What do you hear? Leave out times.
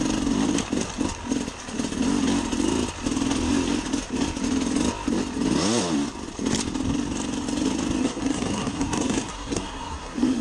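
Sherco SE 300 Factory two-stroke enduro engine being ridden over rough rocky ground, its note rising and falling as the throttle is opened and shut again and again. Short knocks and clatter run through it.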